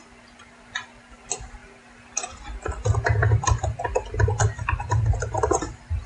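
Computer keyboard keystrokes, faint: a few scattered taps, then a quick run of typing from about halfway through that stops shortly before the end.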